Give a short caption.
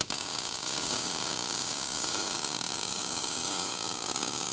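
MIG welder arc crackling steadily while running welds on steel tubing. There are two runs.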